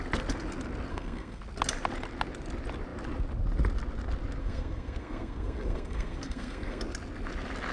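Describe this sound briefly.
Cannondale Claymore mountain bike descending a dirt trail: tyres rumbling over the ground, wind buffeting the handlebar-mounted camera, and frequent sharp clacks and rattles from the bike over bumps.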